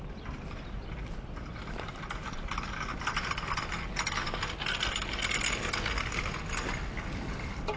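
Rapid mechanical clicking that swells to its loudest about five and a half seconds in and then fades, over a steady low rumble.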